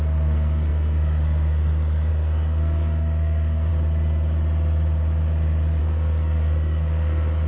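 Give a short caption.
Diesel engine of a 2012 Kioti DK40se compact tractor running at a steady speed with a deep, even drone, while its loader-mounted root rake works through fern roots.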